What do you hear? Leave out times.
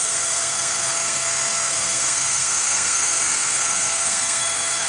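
X-Carve CNC router spindle running at speed with a steady high whine while its bit cuts into a wooden board.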